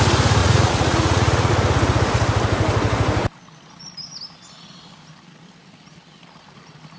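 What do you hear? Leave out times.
Rushing stream water mixed with the low running of a Yamaha R15's single-cylinder engine as the motorcycle rides through a ford.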